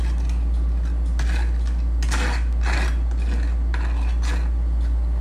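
Table knife spreading yogurt across a cracker: a run of short, soft scrapes at uneven intervals, over a steady low hum.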